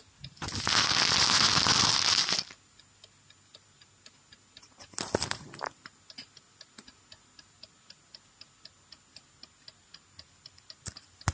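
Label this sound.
clock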